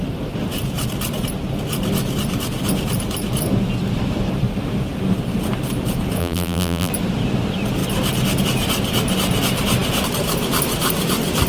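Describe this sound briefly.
Fresh coconut being grated on a flat metal hand grater: quick repeated rasping strokes of coconut meat scraping across the grater's teeth, in runs broken by brief pauses.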